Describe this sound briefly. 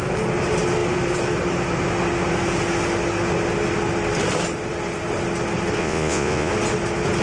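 Inside a MAN NL222 low-floor city bus under way: its rear-mounted six-cylinder diesel and drivetrain run with a steady two-tone hum over road noise. A few sharp knocks come through, at irregular intervals.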